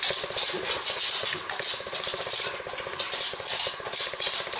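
Dog sniffing rapidly at sample cups in a scent box, a quick even run of sniffs, with short crisp ticks of its claws on the wooden floor as it moves along.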